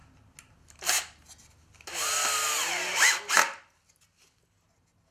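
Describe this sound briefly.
Cordless drill-driver driving screws into pallet wood.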